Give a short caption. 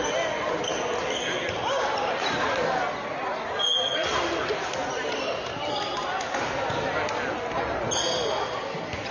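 Badminton play on a hardwood gym floor: sharp racket-on-shuttlecock hits.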